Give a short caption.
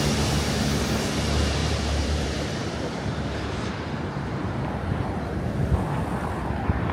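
Passenger train passing on the tracks.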